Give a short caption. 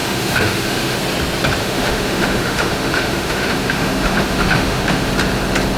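Ground turkey and hot Italian sausage cooking in a skillet: scattered light clicks and pops at an uneven pace over a faint steady hum.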